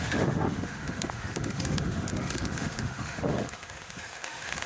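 Geese honking, under a loud low rumble of strong wind buffeting the phone's microphone that eases about three-quarters of the way through; raindrops tick throughout.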